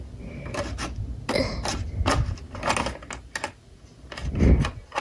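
Small plastic toy pieces clicking and scraping as a toy figure is fitted onto a toy sleigh and moved over a cardboard playset: a string of faint, irregular clicks, with a soft low thump about four and a half seconds in.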